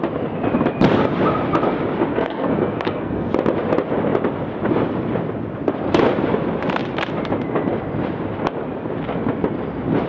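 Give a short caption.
Fireworks going off all over a city at once: a dense, constant crackle of overlapping pops and bangs.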